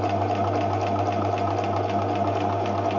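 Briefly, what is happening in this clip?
Bernina 1008 sewing machine stitching steadily at speed through a scrap of fabric: motor hum under a rapid, even needle rhythm. The machine has been freshly cleaned and oiled, and sounds much nicer, running smoothly.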